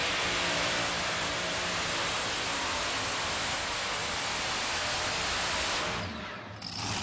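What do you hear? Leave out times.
A modified pulling tractor's multiple supercharged engines run at the starting line.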